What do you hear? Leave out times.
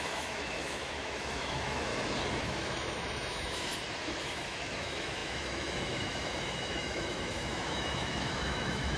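Freight train passing close by.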